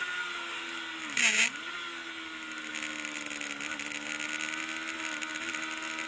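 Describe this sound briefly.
Kawasaki ZXR400 race motorcycle's inline-four engine at high revs, its pitch climbing and falling as it goes through the gears.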